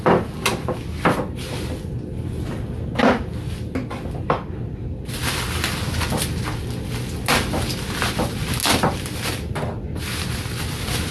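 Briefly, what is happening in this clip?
Bubble wrap rustling and crinkling as it is handled and pulled loose from a carved wooden clock case. Several sharp knocks of the wooden case against a wooden tabletop come through it.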